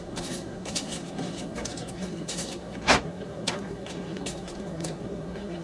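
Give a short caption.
Spatula stirring and scraping through noodles and sauce in a nonstick frying pan: scattered light clicks and taps against the pan.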